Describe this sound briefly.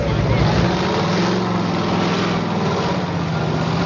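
Mud truck engines revving hard as they plow through a mud bog, the pitch rising and falling with the throttle, over a steady wash of churning mud and water.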